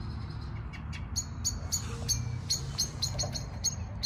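Common blackbird giving a rapid series of short, sharp high calls, about four a second, growing stronger from about a second in: the chinking that blackbirds make when settling to roost at dusk.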